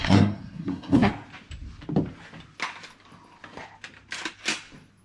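A series of short knocks and clicks at irregular intervals, about eight in all, some with a dull low thud.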